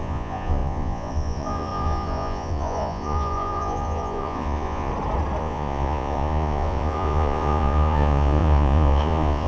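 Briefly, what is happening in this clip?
Wind rumble on a bicycle-mounted action camera's microphone while riding.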